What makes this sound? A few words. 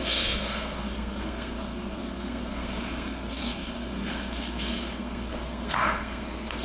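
spice shaker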